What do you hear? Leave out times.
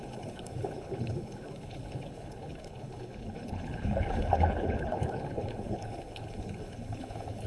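Muffled underwater water noise heard through a camera housing.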